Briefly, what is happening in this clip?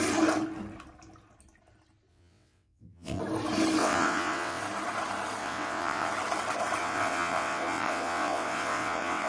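American Standard Afwall Millennium flushometer toilet bowl flushing, water rushing and swirling through the bowl.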